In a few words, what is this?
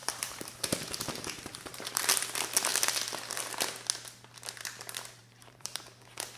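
plastic wrapper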